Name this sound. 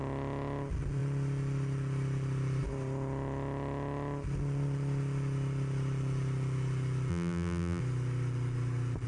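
car engine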